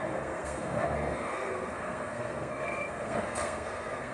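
London Underground train running along the platform: a dense, steady rumble of wheels on rail with a short high wheel squeal about three seconds in, slowly growing quieter.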